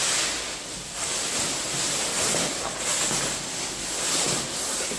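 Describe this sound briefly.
Fabric of a padded jacket rustling and swishing close to the microphone as the wearer moves, in uneven surges.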